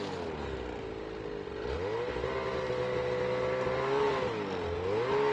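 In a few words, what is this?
snowmobile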